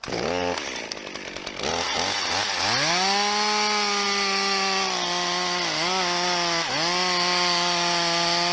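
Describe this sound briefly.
Two-stroke top-handle chainsaw cutting through a roped tree limb.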